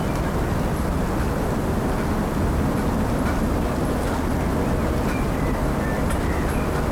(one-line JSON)
{"title": "Rożana 2 - Park Grabiszyński słyszany z werandy", "date": "2021-04-22 18:51:00", "description": "Słońce uformowało się około 4,567 mld lat temu na skutek kolapsu grawitacyjnego obszaru w dużym obłoku molekularnym. Większość materii zgromadziła się w centrum, a reszta utworzyła orbitujący wokół niego, spłaszczony dysk, z którego ukształtowała się pozostała część Układu Słonecznego. Centralna część stawała się coraz gęstsza i gorętsza, aż w jej wnętrzu zainicjowana została synteza termojądrowa. Naukowcy sądzą, że niemal wszystkie gwiazdy powstają na skutek tego procesu. Słońce jest typu widmowego G2 V, czyli należy do tzw. żółtych karłów ciągu głównego; widziane z Ziemi ma barwę białą. Oznaczenie typu widmowego „G2” wiąże się z jego temperaturą efektywną równą 5778 K (5505 °C), a oznaczenie klasy widmowej „V” wskazuje, że Słońce, należy do ciągu głównego gwiazd i generuje energię w wyniku fuzji jądrowej, łącząc jądra wodoru w hel. Słońce przetwarza w jądrze w ciągu sekundy około 620 mln ton wodoru.", "latitude": "51.09", "longitude": "16.99", "altitude": "123", "timezone": "Europe/Warsaw"}